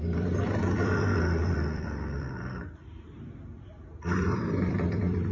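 A dog growling low in two long growls, the second starting about halfway through after a short pause.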